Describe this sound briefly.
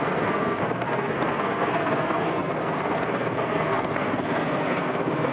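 A helicopter in flight, its rotor and engine running with a loud, steady noise.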